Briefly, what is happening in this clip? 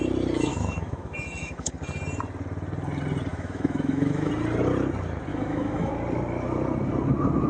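Motorcycle engine pulling away and gaining speed, growing gradually louder.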